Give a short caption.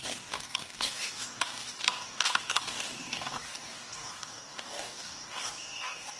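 Scattered clicks and crunches of a yellow Labrador's paws and steps on dry fallen leaves and cobblestones as he carries a hard plastic Jolly Ball about.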